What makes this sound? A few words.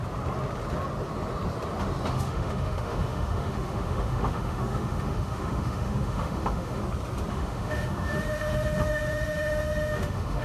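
tram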